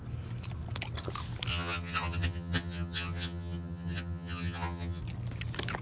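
A dog crunching and chewing a small crunchy treat it has just taken from a hand: a quick, irregular run of crisp bites, loudest and thickest in the first half.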